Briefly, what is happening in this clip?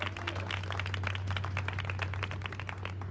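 Audience applauding, many hands clapping, with a steady low hum underneath.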